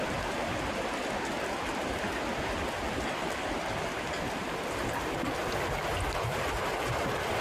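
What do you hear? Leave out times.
Steady light rain falling on forest undergrowth: an even hiss with scattered small drips.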